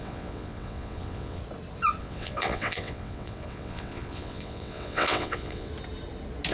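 A few sharp metallic clicks and clinks as the refrigerant pipe fitting is worked off a Suzuki Swift's A/C compressor by hand, heard over a low, steady background hum.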